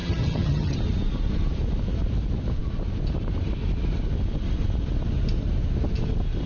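Steady, loud low rumbling noise throughout, with a few faint light clicks on top.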